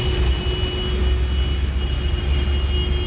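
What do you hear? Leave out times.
Loud, steady low rumble of a car being driven: engine and road noise.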